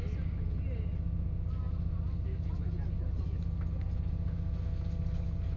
Interior of the case, The dialogue between the passenger, Train message broadcasting, This recording is only part of the interceptionTrain Parking, Binaural recordings, Zoom H4n+ Soundman OKM II